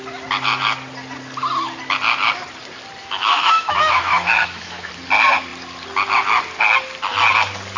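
A flock of flamingos calling: many short, goose-like honks overlapping in clusters every second or so.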